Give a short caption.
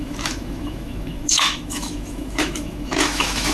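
A person chewing a juicy sour grape with the mouth closed: scattered wet clicks and smacks.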